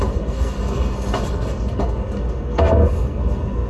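Items being handled on a kitchen counter: a few light knocks, then one louder thump a little before three seconds in, over a low steady hum.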